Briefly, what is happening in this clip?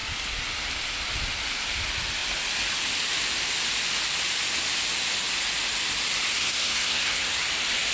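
Steady rushing hiss of falling water from a monsoon waterfall, growing gradually louder.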